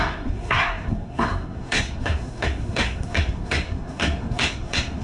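Chef's knife slicing a carrot on a wooden cutting board: a steady run of crisp chops, about two to three a second.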